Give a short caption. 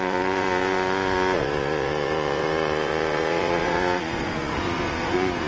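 Ducati Panigale 1199R's Superquadro V-twin heard onboard at racing speed, over wind and road noise.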